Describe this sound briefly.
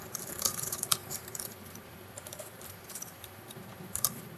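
Typing on a computer keyboard: soft, irregular key clicks over a faint steady hum, ending with a louder knock.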